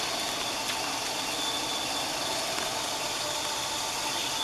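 Steady outdoor bush ambience: an even hiss with a thin, high-pitched, unchanging insect drone.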